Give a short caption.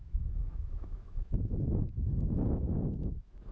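Strong, gusty wind buffeting the microphone.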